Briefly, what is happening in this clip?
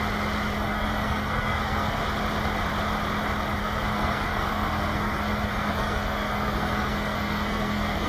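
Motorcycle running at a steady cruising speed: an even engine drone with a constant pitch and road noise, picked up by an action camera's microphone on the moving bike.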